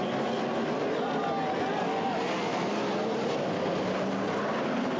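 A pack of sprint cars racing on a dirt oval. Several V8 engines run loud and overlapping, their pitches rising and falling as the cars throttle on and off and sweep past.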